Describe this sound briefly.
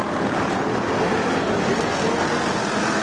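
A pack of bomber-class stock cars racing on a short oval track, their engines making a loud, steady drone that holds without a break.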